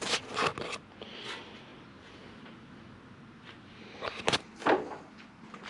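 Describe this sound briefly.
Scattered metal clanks, knocks and rattles of an aluminum diamond plate sheet being shifted and clamped in a manual sheet-metal brake.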